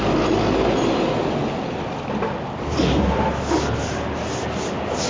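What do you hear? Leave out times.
Street ambience on a city road.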